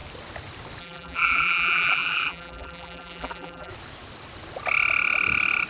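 Frog calling twice, each call a steady note about a second long, over faint high chirping in the background.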